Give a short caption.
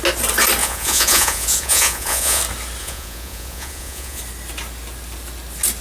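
Handling noises at a workbench.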